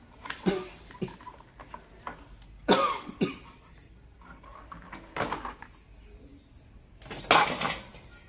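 A handful of short clatters and scrapes as the plastic housing and LED board of a solar lamp are handled and set down on a wooden workbench, with a tool picked up near the end.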